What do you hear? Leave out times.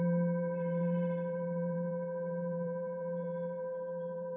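A singing bowl's long ring dying away slowly.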